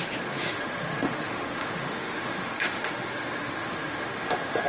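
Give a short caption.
A spoon clicking and scraping against a ceramic bowl at irregular moments as raw shrimp are mixed with seasonings, over a steady high-pitched hum.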